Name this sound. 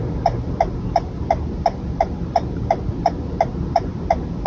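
hazard flasher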